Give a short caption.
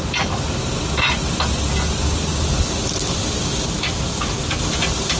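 Scattered small metallic clicks and clinks of bolts, washers and nuts being handled and fitted by hand to a steel front receiver hitch bracket.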